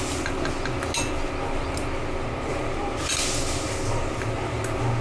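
Steel kitchen tongs clinking against a steel bowl while lifting and spreading boiled instant noodles. There are a few light clinks, with two sharper ones about a second in and just after three seconds in.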